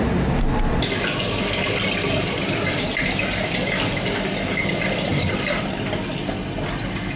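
Kitchen tap running a thin stream of water into a stainless-steel sink, a splashing hiss that starts about half a second in and turns duller about five and a half seconds in. Just before the water starts there are two low thumps.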